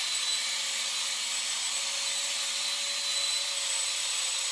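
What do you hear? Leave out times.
Power tool motor running steadily at constant speed.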